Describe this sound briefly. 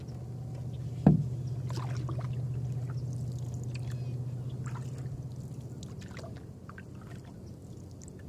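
Canoe paddling on calm water: water dripping and trickling off the paddle blade in small scattered splashes, over a low steady hum.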